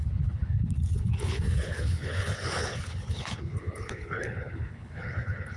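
Wind buffeting a phone microphone in an open field, a gusty low rumble, with a few short falling calls in the background.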